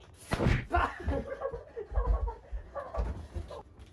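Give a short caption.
A long modelling balloon being blown up by mouth in a series of breath puffs.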